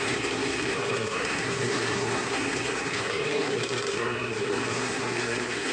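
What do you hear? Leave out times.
Upright vacuum cleaner running steadily with a constant motor whine as it is pushed over a debris-strewn rug. Scattered crackles come as debris is picked up.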